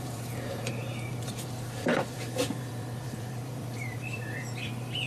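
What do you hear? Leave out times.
Small clicks and knocks of metal and plastic parts being handled on a VCR tape-deck mechanism.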